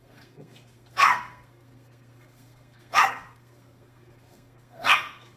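Shiba Inu puppy giving three short barks, about two seconds apart.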